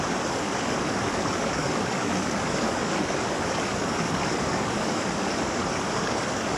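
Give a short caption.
Shallow mountain stream running over rocks in small cascades: a steady, even rush of water.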